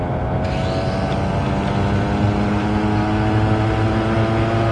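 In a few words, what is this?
motorcycle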